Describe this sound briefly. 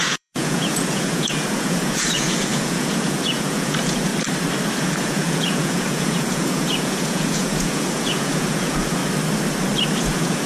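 Outdoor ambience.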